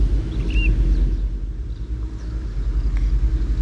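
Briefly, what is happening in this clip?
Outdoor riverbank ambience.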